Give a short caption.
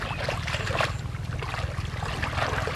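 Muddy water splashing and sloshing in short irregular splashes as hands grope through a shallow ditch for catfish.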